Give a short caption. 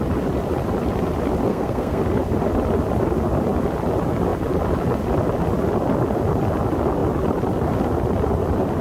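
Sea Ray 21 motorboat underway: the steady drone of its engine mixed with the rush of wind and water past the boat.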